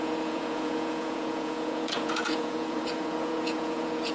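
Clicks from a desktop computer's DVD drive being handled: two sharp clicks about two seconds in, then a few faint ticks, over the steady hum of the running computer.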